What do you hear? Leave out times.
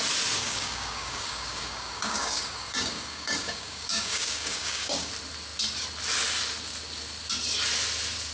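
Water spinach and sesbania flowers sizzling in oil and fish sauce in a steel wok, with steady frying hiss.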